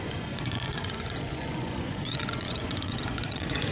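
Rapid, faint ticking that nearly stops for about two seconds near the middle and then picks up again.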